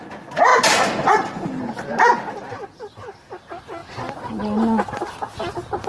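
Dogs yelping and whining: a few short, sharp yelps about a second and a half to two seconds in, then a low drawn-out whine about four seconds in.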